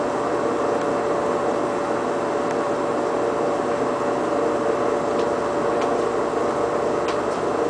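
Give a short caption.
Air conditioner and electric fan running together: a steady hum with one constant tone over an even whoosh.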